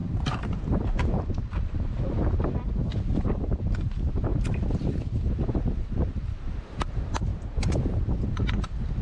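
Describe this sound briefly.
Wind buffeting the microphone.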